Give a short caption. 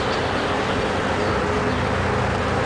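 Honeybees buzzing steadily in a dense cloud around an open hive during an inspection, a continuous low hum.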